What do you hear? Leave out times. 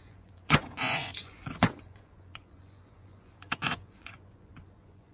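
Crab legs being handled and their shells cracked.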